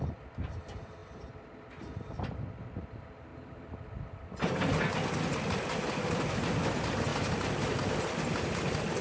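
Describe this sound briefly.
An engine idling steadily.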